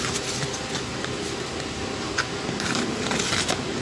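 Plastic housing of a Bosch angle grinder being handled and its rear cover fitted back on: quiet rubbing with a few short clicks in the second half.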